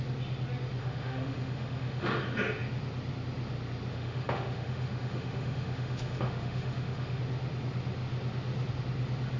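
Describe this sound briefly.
Steady low machine hum.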